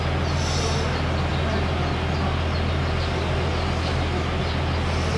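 Steady low mechanical hum over a constant hiss of outdoor background noise.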